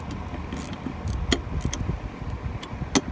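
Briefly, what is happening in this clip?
Sporadic metal clicks and clinks as a flat metal fuel pump lock ring tool is set onto the fuel pump's lock ring and its bolts adjusted.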